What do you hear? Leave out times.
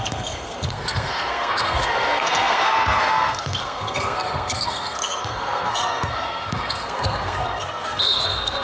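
A basketball bouncing on a hardwood court as it is dribbled during play, with voices in the background at times.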